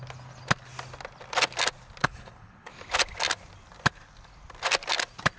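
A series of sharp, irregular clicks and knocks from a Nerf blaster being handled and worked, some coming in quick clusters near the end.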